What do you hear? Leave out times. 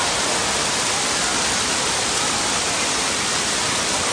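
Steady rushing hiss of water from splash-pad ground jets spraying up and splashing back onto a wet floor.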